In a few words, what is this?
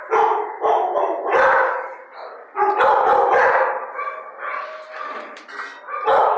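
dog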